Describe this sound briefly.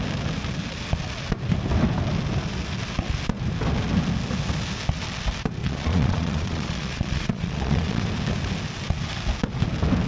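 Aerial fireworks display: a continuous barrage of booming shell bursts, with many sharp bangs and cracks going off throughout.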